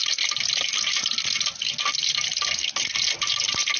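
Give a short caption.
Kokis batter frying on a rosette mould held in a wok of hot oil: a steady sizzling hiss full of fine crackles.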